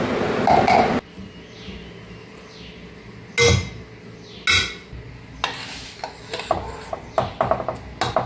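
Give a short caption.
A metal spoon clinking and scraping against stainless steel cookware.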